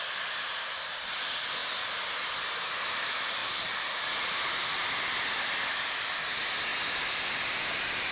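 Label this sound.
steam locomotive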